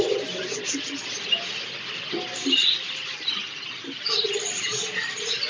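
A large flock of budgerigars chattering all at once, a steady overlapping din of high chirps and warbles with sharper single chirps standing out now and then.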